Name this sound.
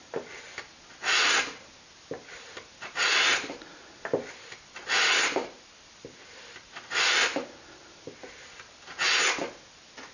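hand plane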